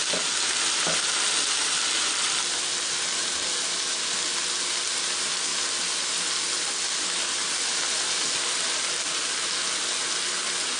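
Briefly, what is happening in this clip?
Cherry tomatoes, onion and spinach sizzling in oil in a frying pan.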